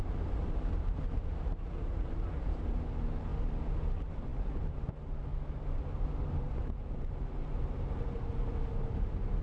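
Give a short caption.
2005 Pontiac GTO's LS2 V8 running hard at track speed.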